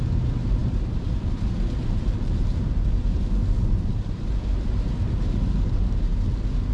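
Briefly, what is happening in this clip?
Steady in-cabin drone of a Honda hatchback driving on a wet road in heavy rain: low engine and tyre rumble with a hiss of spray and rain.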